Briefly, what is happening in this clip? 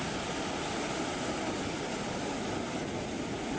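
Steady, unbroken noise of sea surf breaking on the shore.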